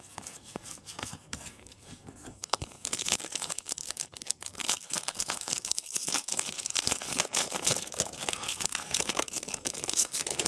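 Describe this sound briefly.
A foil Select AFL Champions trading-card pack being opened, its wrapper tearing and crinkling.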